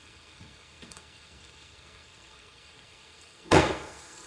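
The lid of an electric contact grill slammed shut onto strips of bacon with one sharp clack near the end, after which the high sizzling hiss of the bacon is louder than before. A couple of faint clicks come about a second in.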